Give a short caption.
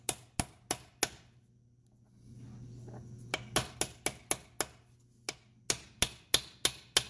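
Hammer striking a steel drift tool to drive a new shift-detent bushing to depth in the case of a ZF S5D 320Z five-speed gearbox. Sharp taps come in short runs.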